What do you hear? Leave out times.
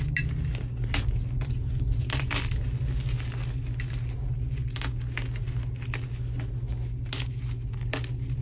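Thin blocks of plain white gym chalk snapped and crushed in the hands, a string of irregular dry crunches and sharp snaps as the chalk breaks and crumbles into powder. A steady low hum runs underneath.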